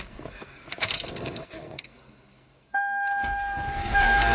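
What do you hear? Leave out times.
Inside a 2011 Toyota Camry.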